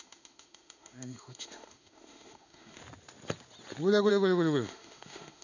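A man calling his pigeons with a rapid, warbling 'гуля-гуля-гуля' once, about three and a half seconds in, after a short low grunt near the start and a sharp click just before the call.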